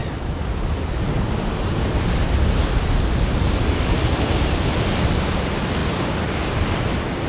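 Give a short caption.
Ocean surf breaking against a rocky point.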